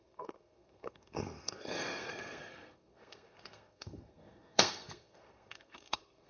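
Hand work on a motorcycle brake caliper and its hardware: scattered, irregular metal clicks and clinks. A short rasping sound comes about one and a half seconds in, and one sharp, loud click just before the five-second mark is the loudest thing.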